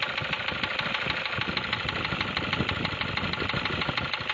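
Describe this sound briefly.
Toyota Hilux diesel engine idling with a fast, steady knocking clatter, the injector knock that the mechanic puts down to a faulty injector after a scan-tool injector feedback reading.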